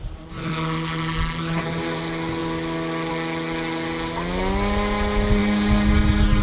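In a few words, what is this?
RC helicopter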